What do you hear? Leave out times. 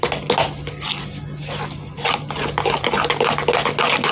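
A metal spoon stirring thick lotion cream in a bowl: rapid, irregular clicks, scrapes and squelches of the spoon working through the cream and against the bowl.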